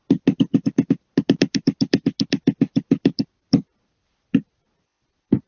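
Small sharp clicks: a quick, even run of about five a second lasting some three seconds, then three single clicks spaced about a second apart.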